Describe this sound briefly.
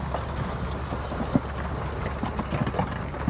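Heavy earthmoving machinery at work: a diesel engine running steadily while rock and stone clank and crunch with many sharp knocks.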